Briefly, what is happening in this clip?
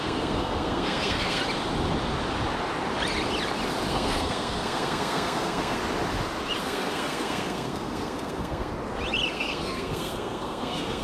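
Surf washing and fizzing around the feet in shallow water, with wind buffeting the microphone.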